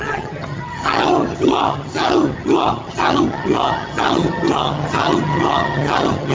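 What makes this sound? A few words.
shouting group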